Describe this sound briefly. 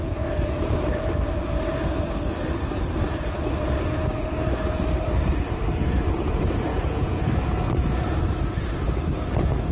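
Bicycle rolling along a paved trail, heard through a handlebar-mounted phone's microphone: a steady low rumble of wind and road vibration with a faint steady whine, and a few sharp knocks from bumps, about three in all.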